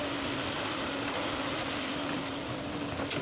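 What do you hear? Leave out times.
Komatsu PC200 excavator's diesel engine running steadily with a constant hum as the machine works, with a few sharp knocks.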